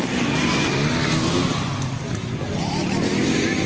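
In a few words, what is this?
dirt bike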